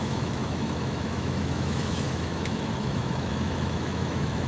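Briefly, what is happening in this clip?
Steady low rumble of a large cruise ship's engines and machinery as P&O's Aurora passes close by under way.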